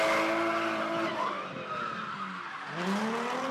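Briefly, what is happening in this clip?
A drifting car's engine revving up and down over and over, with tyre squeal.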